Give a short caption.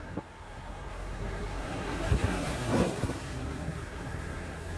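A small motor scooter's engine running steadily along a street, with traffic and street noise around it.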